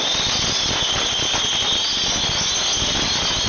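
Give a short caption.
A barrage of bottle rockets firing without pause: a dense, steady screech of many overlapping high whistles that glide up and down, over constant crackling pops.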